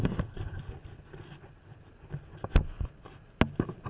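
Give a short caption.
Irregular sharp knocks and rattles from a scooter-mounted camera jolting over a rough lane, over a low rumble of wind and the Kymco Downtown 300i scooter's engine.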